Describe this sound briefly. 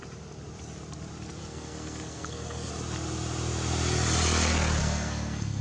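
Motor vehicle engine running in the background as a steady low rumble.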